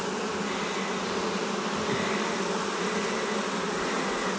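Honeybees buzzing steadily, a large number of them flying around and crowding the front of a hive that has just been opened and inspected.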